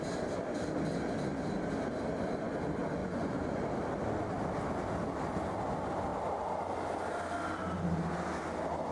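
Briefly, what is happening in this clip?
Freight train wagons, flat wagons carrying rails and yellow ballast hoppers, running past close by: a loud, steady rumble with repeated clatter of wheels over the rail joints.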